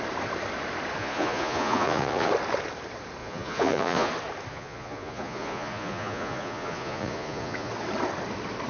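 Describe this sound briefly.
Small Black Sea waves breaking in the shallows and washing up a sandy beach.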